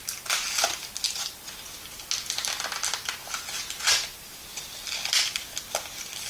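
Glued cardboard retail packaging around a Magic: The Gathering booster pack being torn and peeled open by hand: irregular ripping and crinkling of card and paper, with a few sharper rips about half a second, four and five seconds in.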